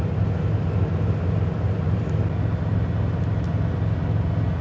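Semi truck's diesel engine running steadily, a loud, even low rumble heard inside the sleeper cab.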